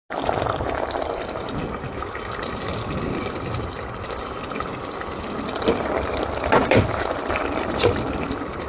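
A smoked-fish sauce simmering in a pot gives a faint, steady bubbling. About two-thirds through, a utensil knocks against the pot a few times, the loudest a quick double knock.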